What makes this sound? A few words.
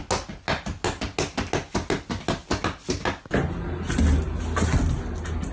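flip-flops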